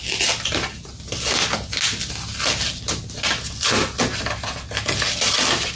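Paper rustling and crinkling as a small folded paper insert is handled and opened, in irregular sharp rustles, the loudest about four seconds and five and a half seconds in.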